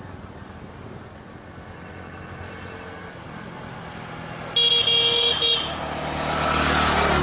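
A motor vehicle approaching and passing close by, its horn sounding in a quick run of short toots about four and a half seconds in.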